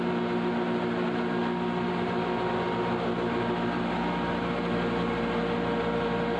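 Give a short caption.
Red chilli powder grinding plant running: electric motors and a belt-driven grinder make a constant loud drone with several steady hum tones under a rushing noise.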